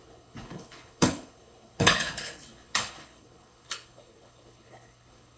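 Kitchen clatter: about six knocks and clinks of cookware and utensils, the loudest a short rattle about two seconds in, then quieter over a steady low hum.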